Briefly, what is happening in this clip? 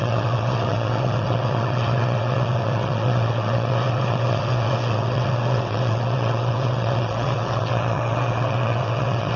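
Minivan driving over a harvested field, heard from inside the van: a steady low engine hum with a constant rumble of tyres and road noise.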